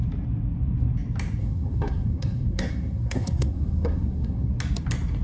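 Roller-lever limit switch clicking as its actuator arm is turned by hand: a series of irregular sharp clicks, the switch's contacts snapping closed and open to switch a lamp on and off.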